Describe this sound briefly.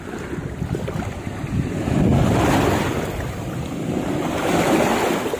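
Sea waves washing up a sandy beach, rising and falling in surges.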